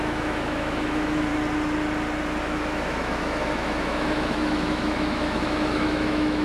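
Sakai padfoot (sheep's foot) soil compactor's diesel engine running steadily close by as the roller drives over the dirt pad, with a steady hum over a low rumble.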